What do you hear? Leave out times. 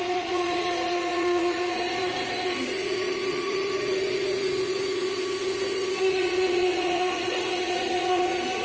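Small hobby CNC router with a rotary-tool spindle engraving a slice of log: a steady high motor whine with the hiss of the bit cutting wood, its pitch shifting slightly a few times as the machine moves.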